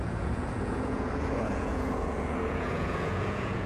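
City street traffic noise: a passing vehicle swells from about one and a half seconds in and fades near the end, over a steady low rumble.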